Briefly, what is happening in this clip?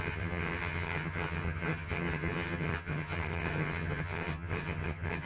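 Dog sled running over hard-packed snow: a steady scraping rumble from the runners, with frequent small clicks and rattles from the sled.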